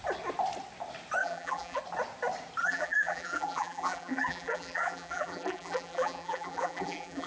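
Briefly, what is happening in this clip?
Two-week-old Australian Labradoodle puppies whimpering and squeaking.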